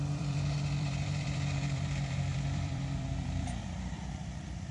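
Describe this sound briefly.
Walker ride-on mower's engine running.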